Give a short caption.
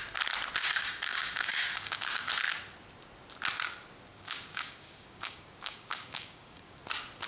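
Weilong GTS v2 M magnetic 3x3 speedcube being turned by hand, its plastic layers clacking.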